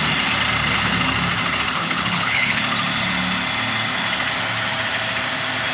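Drill-milling machine running, its milling cutter cutting into the edge of a steel plate clamped in a vise and throwing off chips: a steady mechanical running noise with the hiss of the cut.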